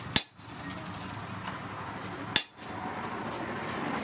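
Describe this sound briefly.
Sledgehammer blows on hot rebar steel on an anvil, each a sharp metallic ring.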